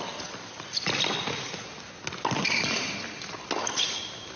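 Tennis rally: rackets strike the ball and it bounces on the hard court, a sharp pop about every second and a quarter, each with a short echo.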